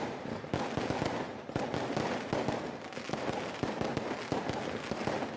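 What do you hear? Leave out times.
Firework display: a dense barrage of aerial shells bursting in rapid succession, bangs and crackling overlapping almost without pause.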